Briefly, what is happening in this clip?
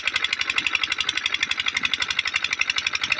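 Small 6 hp diesel water-pump engine (Indian Kisan 300D) running steadily with a rapid, even beat, pumping water from a borewell.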